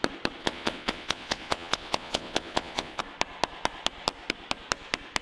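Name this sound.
slapper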